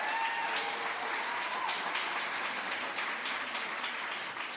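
Audience applauding and cheering at the end of a live performance, with one long high-pitched call over the clapping in the first two seconds. The applause thins out toward the end.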